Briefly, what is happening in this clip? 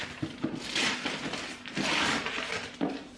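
Cardboard delivery box being torn open by hand.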